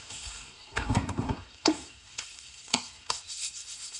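Light knocks and clicks from salt and pepper containers being handled and shaken, the loudest a dull thump about a second in, with a quick run of small clicks near the end.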